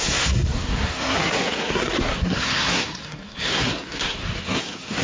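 Dry banana leaves rustling and crackling as they are trampled underfoot and pushed aside by hand, with a few low thuds from the footsteps and handling.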